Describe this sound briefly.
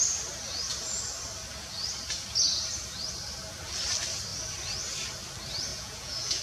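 Outdoor ambience.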